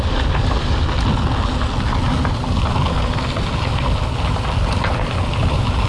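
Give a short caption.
Mountain bike rolling fast down a gravel road: tyres crunching and rattling over loose stones.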